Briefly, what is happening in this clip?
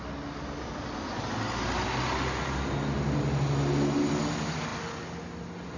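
Class 170 Turbostar diesel multiple unit passing close at low speed: underfloor diesel engines humming and wheels running over the rails.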